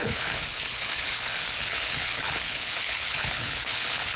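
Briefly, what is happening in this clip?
Flat egg noodles and minced meat sizzling as they stir-fry in a frying pan, with the utensil tossing them clicking and scraping against the pan many times.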